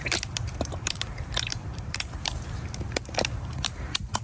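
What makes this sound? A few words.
clicks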